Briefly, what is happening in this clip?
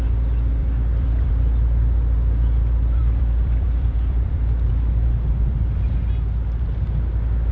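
Low, steady engine rumble of a passing LNG-powered tanker.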